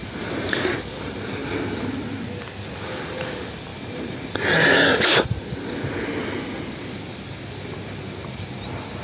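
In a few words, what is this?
sneeze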